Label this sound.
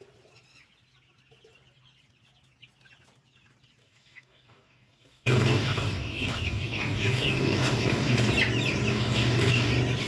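chickens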